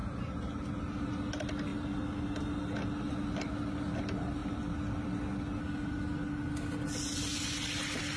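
Steady low rumble and hum with a few sharp clicks while a hand-cranked screw press is turned. About seven seconds in, a loud hiss of hot oil sizzling begins as dough strands are pressed into a pan of frying oil.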